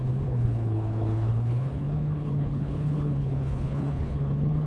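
Supercharged four-cylinder engine of a Kawasaki Ultra 310 LX jet ski running steadily at low cruising speed, with water rushing and splashing around the hull. The engine note dips slightly, then rises again about two seconds in.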